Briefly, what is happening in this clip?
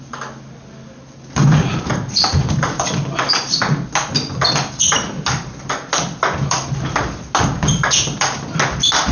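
Table tennis rally.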